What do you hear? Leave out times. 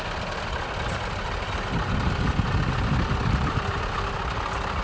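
Scania R500 tractor unit's V8 diesel engine idling steadily.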